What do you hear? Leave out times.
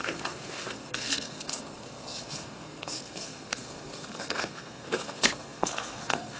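Paper scratch-off lottery tickets being handled: irregular rustles and scrapes of card stock.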